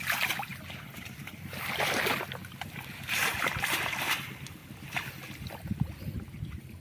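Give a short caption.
Shallow water splashing and sloshing on and off as people wade through it and lift a mesh fishing net out of it.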